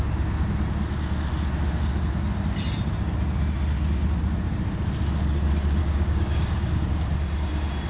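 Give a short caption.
BNSF diesel freight locomotives passing, their engines giving a steady low rumble.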